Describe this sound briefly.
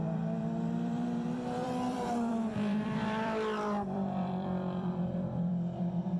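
Race car engines running at speed around an oval track, their drone rising and falling as the cars circle.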